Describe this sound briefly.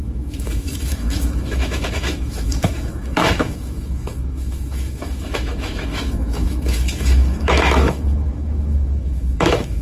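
Clear plastic tubs being handled, set down and stacked on a tabletop: irregular sharp plastic knocks and clicks, about a dozen, some with a brief scuff, over a low steady hum.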